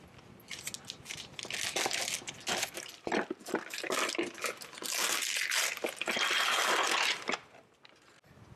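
Wrapping paper being torn and crumpled off a small gift box, in a run of rips and rustles that stops about seven and a half seconds in.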